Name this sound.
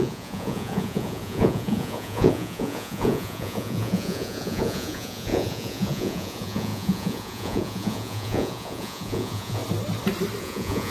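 water mill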